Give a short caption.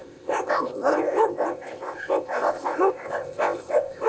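Kenneled guard dogs barking aggressively at a man provoking them through the mesh door.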